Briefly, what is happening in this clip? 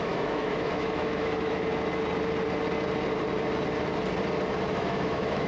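Jelcz L100 city bus heard from inside the passenger saloon while under way: steady engine and running noise with a prominent steady mid-pitched hum.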